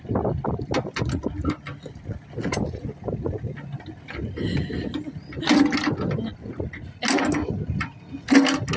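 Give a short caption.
Yanmar mini excavator's engine running as it digs and moves its arm and bucket, with an uneven low rumble throughout.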